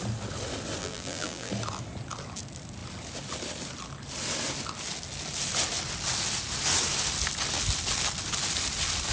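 A plastic bag rustling and crinkling close to the microphone, growing loud about halfway through and running on for several seconds. Earlier there are scattered small clicks and crunches from rhesus macaques picking up and eating roasted adlay.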